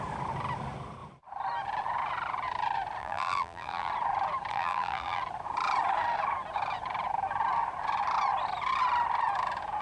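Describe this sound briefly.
A flock of sandhill cranes calling in flight, many overlapping calls at once.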